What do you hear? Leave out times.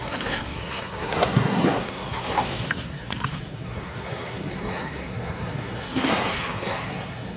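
Shallow lake water sloshing and splashing around hands holding a carp in the water before its release, in several separate swishes.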